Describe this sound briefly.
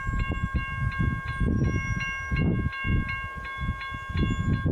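Railroad crossing warning bell ringing in steady repeated dings while the gates lower, with wind buffeting the microphone.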